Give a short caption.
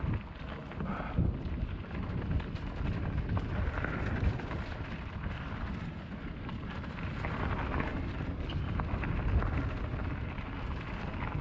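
Mountain bike ridden along a dirt trail: a steady rushing, rumbling noise of the tyres over dirt and rocks, with scattered knocks and rattles.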